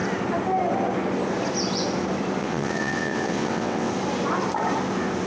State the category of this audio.
Soundscapes > Urban